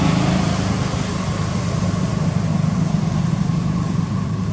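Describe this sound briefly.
A motor vehicle going past.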